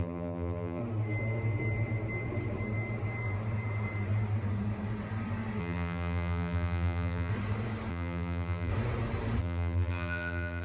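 Tram running on rails: a steady low rumble and hum, with a thin high wheel squeal from about a half to three and a half seconds in.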